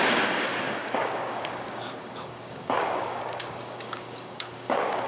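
The echoing tail of a shotgun shot fired at a skeet target dies away over the first second. Three fainter, more distant shotgun reports follow, about a second, three and five seconds in, each trailing off, with two short sharp clicks between them.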